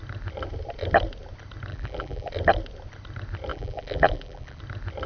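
Rhythmic swimming strokes through water: a splashing stroke about every second and a half, over a low rumble.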